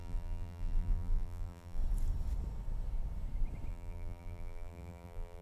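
Wind buffeting the microphone in a low rumble, with the faint steady whine of a small RC plane's brushless motor and propeller flying far off.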